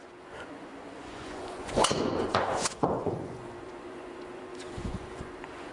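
Three sharp knocks or clacks in quick succession about two seconds in, then a faint steady hum.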